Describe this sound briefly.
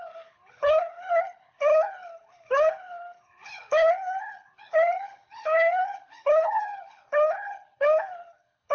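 Hound dog baying.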